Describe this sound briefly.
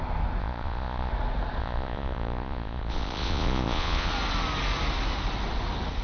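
The 2012 Dodge Charger SRT8 Super Bee's 6.4-litre 392 HEMI V8 running on the road, heard as steady engine and road noise.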